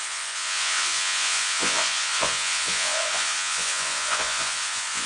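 Fried rice sizzling in a hot frying pan while a spatula stirs and turns it, scraping and tapping against the pan now and then. The sizzle picks up slightly about a second in.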